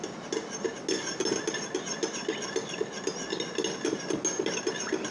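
Stainless steel spoon stirring a sauce in a small glass bowl, clinking against the glass about four times a second, each clink ringing briefly.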